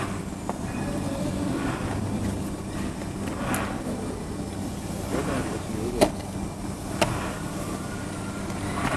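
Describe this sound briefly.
Automatic carton packing machine running.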